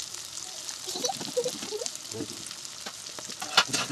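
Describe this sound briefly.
Sliced onions and green chillies sizzling in hot oil in an iron kadai, with a steady hiss and scattered clicks. A spatula scrapes and stirs them against the iron.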